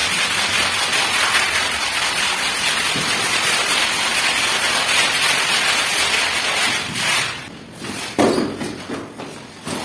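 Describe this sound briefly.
Long-handled stiff brush scrubbing a soaking, soapy rug on a tile floor: a steady wet scrubbing noise.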